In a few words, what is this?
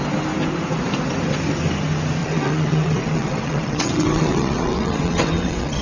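engine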